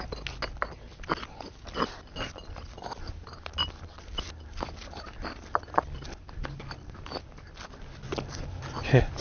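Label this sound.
pavers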